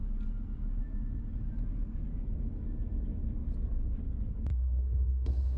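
Cabin sound of a 1990 Honda Civic hatchback on the move: steady engine and road rumble. About four and a half seconds in there is a click, and the rumble turns deeper and steadier, with sharp ticks near the end.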